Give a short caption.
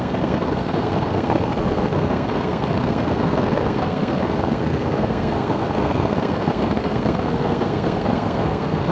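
Weight-shift microlight trike in flight: the steady drone of its engine and pusher propeller mixed with wind rushing over the microphone.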